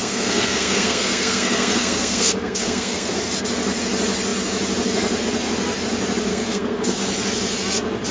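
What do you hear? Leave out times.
Gravity-feed compressed-air paint spray gun hissing steadily as it sprays paint onto a tractor body, in long spells broken by several brief pauses. A steady low hum runs underneath.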